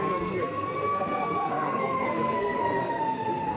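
A siren wailing in one long, slow tone that rises a little, then falls away, over background voices.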